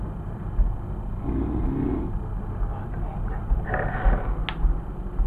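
A person bouncing on a bed: an irregular low rumble of dull thumps from the mattress, with a few short breathy vocal sounds.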